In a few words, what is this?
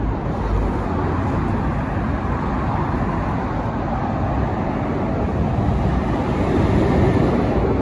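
road traffic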